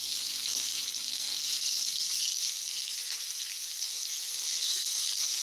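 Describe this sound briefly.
Chicken drumsticks deep-frying in hot oil in an iron kadai, a steady high sizzle, with a few faint clicks as a fork turns the pieces over.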